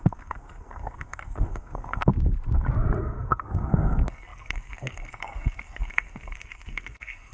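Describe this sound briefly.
Underwater camera sound: water sloshing and gurgling against the housing in irregular surges, with scattered clicks and knocks, as a diver swims with a pole spear over a reef.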